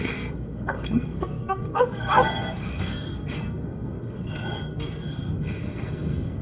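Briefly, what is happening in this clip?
A woman chuckling and murmuring softly in short, scattered bursts, over a steady low room hum.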